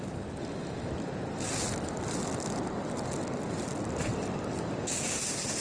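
Wind rushing over the phone's microphone, a steady low rumble that turns louder and hissier about four and a half seconds in.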